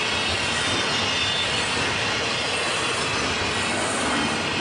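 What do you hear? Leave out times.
Union Pacific double-stack intermodal container train passing close by: the steady, loud rolling rumble and rattle of wheels on rail.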